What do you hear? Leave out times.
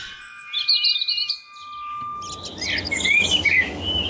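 Birdsong: several birds chirping and twittering.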